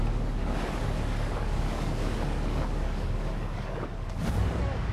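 Heavy surf crashing and churning, a continuous rush of water, with a sharper wave surge about four seconds in.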